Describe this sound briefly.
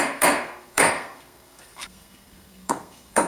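Small hammer tapping the punch of a watchmaker's staking set, driving a brass clock wheel onto its pinion arbor. Two runs of sharp, ringing metallic taps, about fifteen blows each and quickening.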